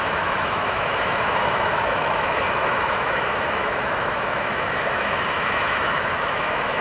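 Boeing 787-8's Rolls-Royce Trent 1000 turbofans at takeoff thrust during the takeoff roll: a steady, even jet noise.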